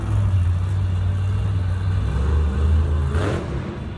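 Grave Digger monster truck's big V8 engine running loud and low under throttle as the truck rears up onto its back wheels in a wheelie. A brief sharp burst of noise comes about three and a half seconds in.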